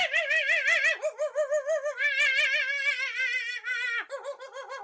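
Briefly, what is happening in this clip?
A person's voice imitating chimpanzee screeching: loud, high, wavering calls, first in short pulses.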